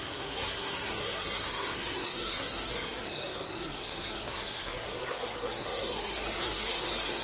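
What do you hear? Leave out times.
Another model aircraft's engine running steadily nearby, a high whine over a broad drone.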